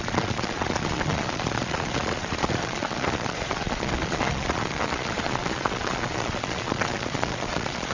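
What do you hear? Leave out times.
Steady rain from a thunderstorm falling through a forest, with a dense scatter of separate drops hitting the leaves and the ground.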